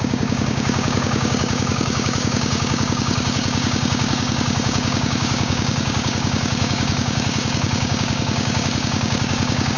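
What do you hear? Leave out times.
Engine of a portable circular sawmill running steadily and unloaded, spinning the saw blade with no timber in the cut.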